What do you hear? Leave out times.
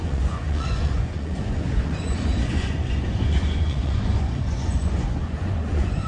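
Manifest freight train rolling past: a steady heavy rumble of wheels on rail, with scattered clicks and a few brief, faint high squeals.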